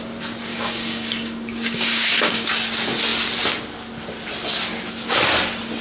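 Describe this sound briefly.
A few knocks and bumps over a steady low hum.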